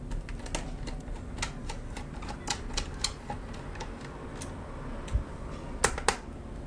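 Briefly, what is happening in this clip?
Irregular small clicks and taps of a screwdriver working screws out of a laptop's plastic base, metal tip on screw heads and plastic, with a few louder knocks scattered through.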